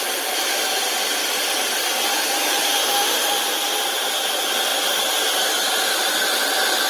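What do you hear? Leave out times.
Hot Tools Pro Artist 2000-watt ionic hair dryer running steadily: a continuous rush of air with a fan tone.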